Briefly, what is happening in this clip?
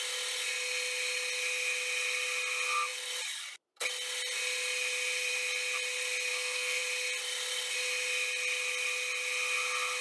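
Metal lathe running under cut as a hand-swung ball-turning radius tool shapes a rounded end on a bar, with a steady whine and cutting noise.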